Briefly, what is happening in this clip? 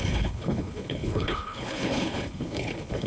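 Ratchet wrench clicking in short, irregular strokes as it backs off the nut on a rear hatch glass hinge stud. The nut, treated with penetrating oil, is turning loose rather than stripping the stud.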